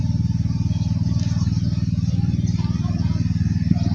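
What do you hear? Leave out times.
A steady low hum of a running engine or motor, even in pitch and level throughout, with a few faint short chirps over it.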